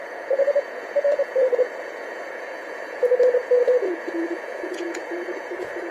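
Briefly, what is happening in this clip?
Morse code (CW) signals received by a homebrew Radioberry SDR transceiver on the 80 m band: short keyed tone beeps over steady band hiss.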